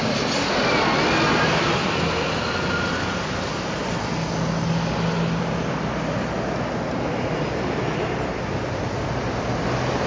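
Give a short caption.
Passing road traffic: heavy diesel lorries and vans running by, with engine and tyre noise.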